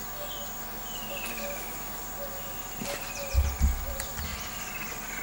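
Outdoor bush ambience: a steady high insect trill with birds giving descending whistled calls several times. A few brief low thumps come about three and a half seconds in.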